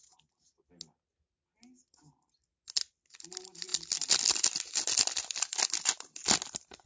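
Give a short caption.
A Panini Mosaic football card pack's wrapper being torn open and crinkled by hand, in three spells of crackly rustling.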